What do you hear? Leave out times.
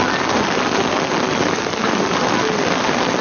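Steady rain falling on umbrellas and wet pavement.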